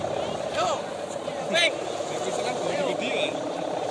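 Steady buzzing drone of kite hummers (sendaren) on kites flying overhead, holding one pitch throughout, with a few short shouts from people nearby.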